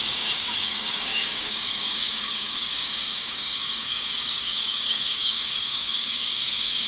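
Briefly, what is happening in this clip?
Large vertical band saw running, its blade sawing through logs with a steady, high-pitched hiss.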